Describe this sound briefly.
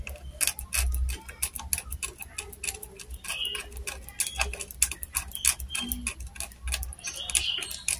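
Blade scraping the coating off a copper trace on an LED TV's circuit board, heard as faint, quick, irregular scratches and ticks.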